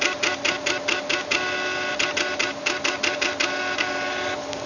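Small built-in receipt printer of an AgriNIR feed analyzer printing out a TMR analysis. It makes a rapid, even run of clicks, about six a second, over a steady hum, and stops shortly before the end.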